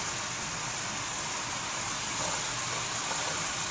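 Chopped onions sizzling steadily as they fry in a panful of hot oil, being stirred with a spatula.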